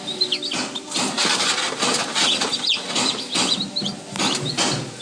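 Newly hatched chicken chicks peeping: short high chirps that fall in pitch, about one every second, with a few knocks and rustles mixed in.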